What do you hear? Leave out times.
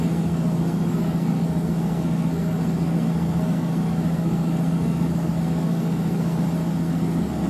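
Steady mechanical hum of running machinery, with a low even tone.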